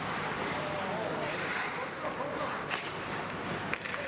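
Ice hockey play on a rink: a steady scrape and hiss of skate blades on the ice, with players' distant calls and one sharp stick-on-puck clack about three seconds in.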